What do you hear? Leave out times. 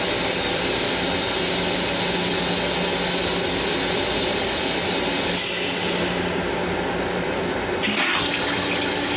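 LIRR M7 railcar toilet flushing.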